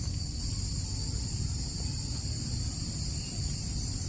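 Steady outdoor ambience: a constant high-pitched insect drone over a low rumble of wind on the microphone.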